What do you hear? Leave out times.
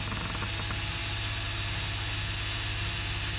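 Cordless drill running steadily with a high whine, a step bit cutting through the truck's sheet-steel rocker.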